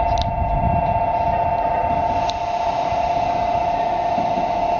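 Station platform train-passing warning bell ringing continuously in a steady two-pitched ring, warning that a non-stopping train is about to pass through.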